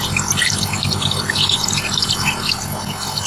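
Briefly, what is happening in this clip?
Zucchini slices frying in hot cooking oil in a pan, sizzling and crackling with many small irregular pops.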